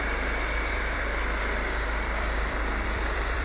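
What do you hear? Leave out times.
Ambulance helicopter's turbine and rotor running at takeoff power as it lifts off, a loud, steady noise that does not let up.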